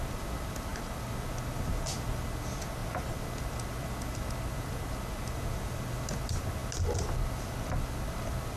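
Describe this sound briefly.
A few scattered clicks of a computer mouse and keyboard.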